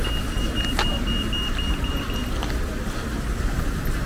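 Pedestrian crossing signal beeping rapidly at a high, even pitch, stopping about two and a half seconds in, over a low rumble of traffic.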